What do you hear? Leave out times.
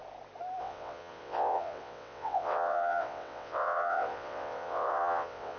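Meerkats calling, several at once.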